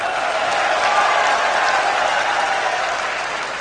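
Large crowd applauding, a steady patter of many hands that swells slightly and then slowly dies away.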